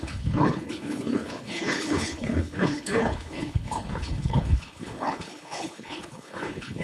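Breeding sow grunting in short, irregular grunts, with a low rumble under the first few seconds.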